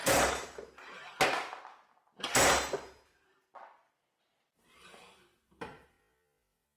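Heavy slide hammer weight thrown along its shaft and hitting the end stop, pulling on a diesel injector held in a vise: three hard metal clunks about a second apart, then a few fainter knocks.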